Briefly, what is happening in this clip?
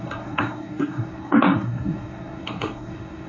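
Computer mouse buttons clicking: about ten short, sharp clicks spaced unevenly, some in quick pairs.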